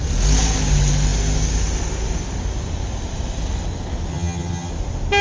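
A steady low rumble and hiss, with two short honks of a horn near the end.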